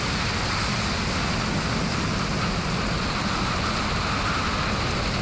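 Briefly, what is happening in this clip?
Loud, steady rush of freefall wind buffeting a helmet camera's microphone.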